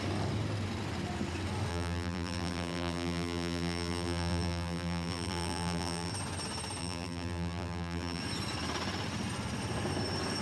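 Small gasoline engine of an Autopia ride car running steadily as the car creeps forward in a queue, with the engines of the surrounding ride cars running close by.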